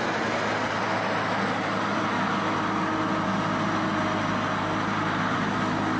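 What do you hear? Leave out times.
John Deere 260 skid steer's diesel engine running steadily as the machine grades a dirt track.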